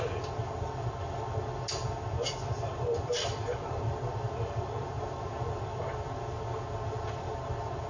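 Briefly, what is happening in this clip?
A steady low machine hum with scattered light clicks and taps of tools and parts handled on a workbench.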